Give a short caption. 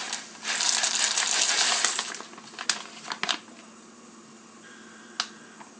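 Dry pasta shells and sauce mix poured from a packet into a saucepan of milk and water.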